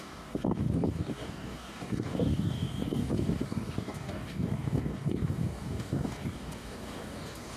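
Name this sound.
wind noise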